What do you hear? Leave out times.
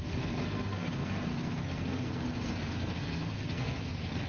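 Loud, steady noise inside a moving bus with a window open: wind buffeting the microphone over the rumble of the bus's front-mounted engine and the road.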